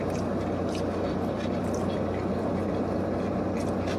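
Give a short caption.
Steady low hum of a car running inside its cabin, with small scattered clicks of a man chewing a sandwich.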